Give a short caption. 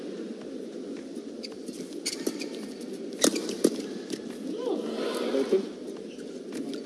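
Badminton rally.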